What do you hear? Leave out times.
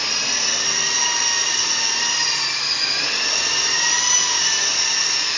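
Double Horse radio-controlled toy helicopter in flight: a steady high electric-motor whine with rotor hum, its pitch slowly wavering up and down.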